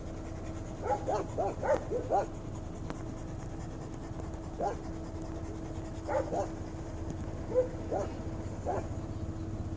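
A dog whimpering in short high-pitched whines that come in small clusters, over a steady low hum.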